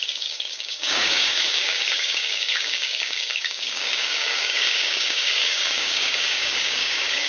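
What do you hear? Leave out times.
Eggplant pieces sizzling as they fry in hot mustard oil in a kadai.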